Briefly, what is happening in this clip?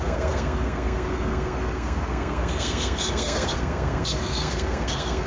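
Sharpie marker drawing on lined paper.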